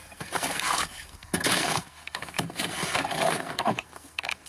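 Steel shovel scraping and scooping wet concrete in a wheelbarrow and tipping it into a wooden foundation form, in several separate scrapes with short knocks between them.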